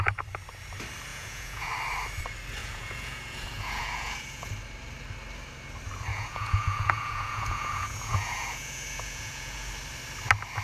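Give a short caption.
Sound heard from inside a commercial diving helmet as the diver climbs out of the water onto the deck.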